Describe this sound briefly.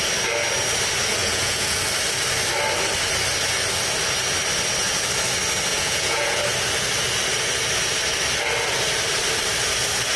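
Robert Dollar Co. No. 3 steam locomotive standing and idling.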